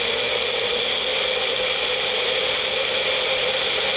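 Personal blender motor running steadily, blending a thick pancake batter of oats and banana, with a constant high whine over a rushing noise; it cuts off suddenly at the end.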